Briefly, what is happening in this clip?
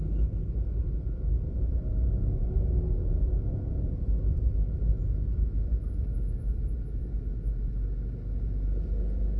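Road and engine noise of a car driving, heard from inside the cabin.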